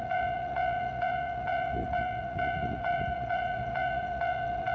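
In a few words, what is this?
crossing alarm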